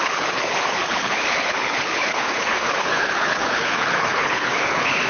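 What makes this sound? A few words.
applause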